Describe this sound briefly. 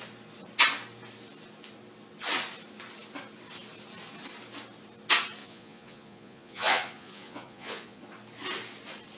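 Athletic tape being pulled off the roll and torn into strips around a taped ankle.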